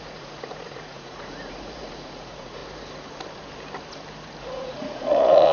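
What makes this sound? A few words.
man's voice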